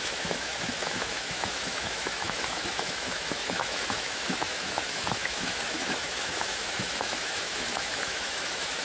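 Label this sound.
rain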